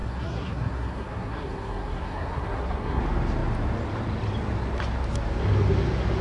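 Outdoor background of a steady low rumble like passing road traffic, growing a little louder in the second half, with a few faint clicks.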